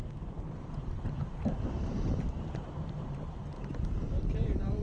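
Wind from tandem paraglider flight buffeting the camera microphone: a heavy, rushing low rumble that eases somewhat in the middle and builds again near the end.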